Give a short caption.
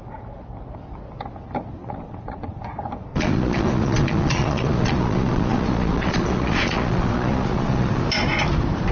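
Spanner working the nuts and U-bolts on an aluminium chainsaw mill frame while they are slackened to lower the guide bar: many irregular small metallic clicks and taps.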